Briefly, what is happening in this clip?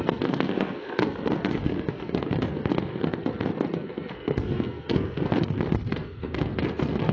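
Aerial fireworks shells bursting in a dense, continuous run of overlapping bangs and crackle.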